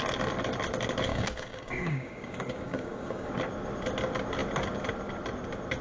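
Plastic Rubik's Cube pieces clicking and rattling as they are handled and pressed into a partly reassembled cube. A quick run of small clicks ends in one sharp snap about one and a half seconds in, followed by scattered lighter clicks.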